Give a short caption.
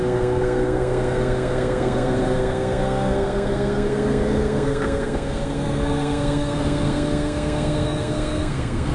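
Kawasaki Z900's inline-four engine running under way, its exhaust fitted with a dB killer baffle, over a steady rushing noise.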